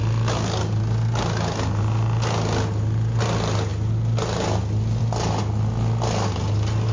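Timberwolf TW160PH wood chipper running at speed, its feed rollers drawing in short logs and chipping them. Over the steady engine hum, rushes of chipping noise come a little under once a second as the wood is cut and the chips are blown out of the chute.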